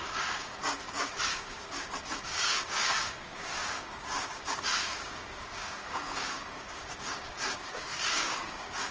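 Pencil drawing lines on paper: a series of faint scratching strokes of varying length, one after another.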